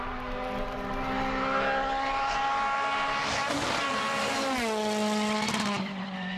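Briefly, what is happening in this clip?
Rally cars driven flat out on a tarmac stage, engines revving hard with the pitch climbing and dropping through gear changes as several cars pass in turn, with tyre squeal.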